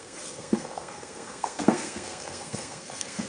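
A baby monkey's few short, soft calls, the loudest about one and a half seconds in, with light rustling of pillows and bedding.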